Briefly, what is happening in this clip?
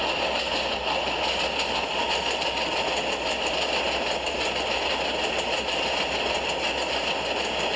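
New York City subway 4 train running along an elevated steel structure: a loud, steady rumble and rattle of the wheels on the track.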